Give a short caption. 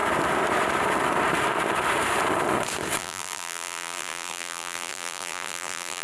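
Black Cat Illuminati fountain firework burning.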